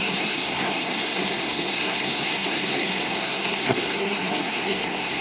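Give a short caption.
Brastemp top-loading washing machine working with its tub full of water. Steady rushing and churning of water, with a low motor hum under it.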